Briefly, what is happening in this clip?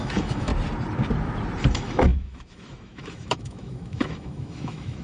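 Someone settling into a car: rustling and knocks.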